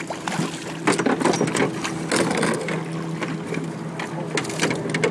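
Water splashing as a hooked redfish thrashes at the surface beside the boat: a cluster of sharp splashes about a second in, lasting a second and a half, and a few more near the end. A steady low hum runs underneath.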